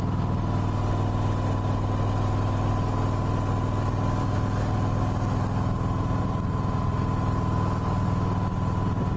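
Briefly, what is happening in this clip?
Road vehicle engine running at a steady cruise: a continuous low drone that shifts slightly in pitch now and then, with no breaks.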